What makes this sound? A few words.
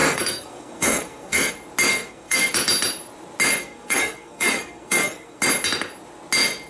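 blacksmith hammer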